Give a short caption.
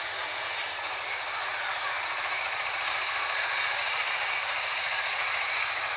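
Vertical band saw running while its blade rips lengthwise through a timber plank: a loud, steady mechanical noise with a strong high-pitched hiss.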